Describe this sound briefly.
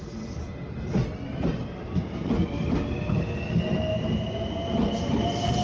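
A JR West Hanwa Line electric commuter train pulling away and accelerating.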